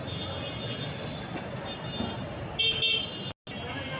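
Two short vehicle horn honks in quick succession about three seconds in, over the steady din of a congested street with fainter horns in it.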